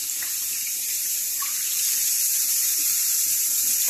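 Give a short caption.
Rice being washed by hand in a metal pot: water pours onto the raw grains, hands swish and rub the rice in the water, and the cloudy rinse water is poured off in a steady stream into a plastic basin. The steady pouring stretches are the loudest.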